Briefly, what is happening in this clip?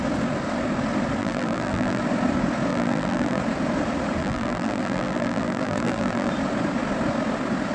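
A steady mechanical drone with a faint hum in it, unchanging throughout.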